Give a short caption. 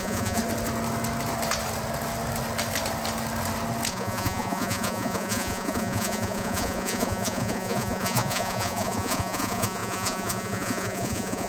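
Toro Ultra electric blower vac running steadily in vacuum mode, a motor and impeller whine over a rush of air, as dry leaves are sucked up the tube into the bag. Frequent sharp clicks and rattles come through as leaves and sticks strike the impeller.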